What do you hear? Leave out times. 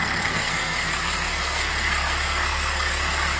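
A high, steady warning buzzer from the helm panel.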